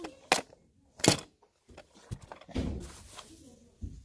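Scattered light knocks and thumps as a plastic toy truck is handled and bumped close to the camera, about half a dozen at irregular intervals, the loudest a little over a second in.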